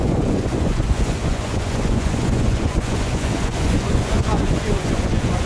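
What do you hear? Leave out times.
Steady wind rumble on the microphone aboard a moving motorboat, mixed with water rushing past the hull.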